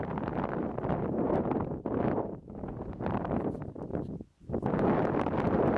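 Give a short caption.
Wind buffeting the camera microphone.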